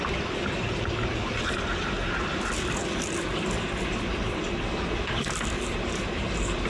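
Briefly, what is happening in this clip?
Kittens playing on a concrete floor: light scattered taps and scuffles of paws and a small toy ball over a steady background hum.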